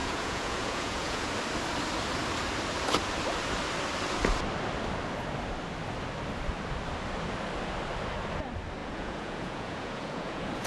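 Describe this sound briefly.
Waterfall at a gorge: a steady rush of falling water, with a couple of faint clicks.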